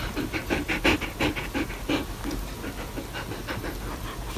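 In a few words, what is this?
dog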